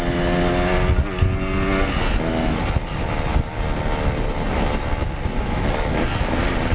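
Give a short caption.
Yamaha RX-King two-stroke single-cylinder engine running while the bike is ridden.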